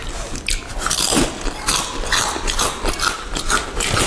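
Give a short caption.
Close-up eating sounds of a person biting and chewing crunchy Balaji potato chips: dense, irregular crunching.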